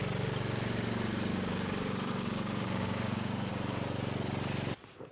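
Cub Cadet riding lawn mower's engine running steadily with a fast, even chugging pulse. The sound cuts off suddenly near the end.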